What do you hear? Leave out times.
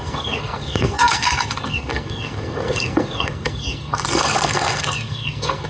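Chickens calling.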